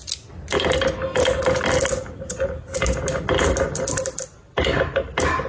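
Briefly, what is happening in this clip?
A handful of marbles rolling down a carved wooden wave-groove track, clicking and clattering against the wood and each other as they pile up against a wooden block.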